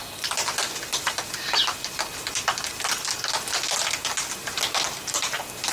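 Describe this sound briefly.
Yellow-tailed black cockatoos feeding in a tree.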